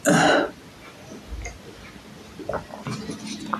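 A man clears his throat harshly twice in quick succession, the second time longer and louder. Later come a few faint clicks of a metal spoon against a plastic cup.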